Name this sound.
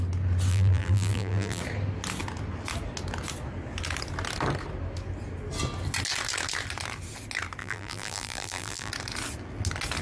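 spray paint can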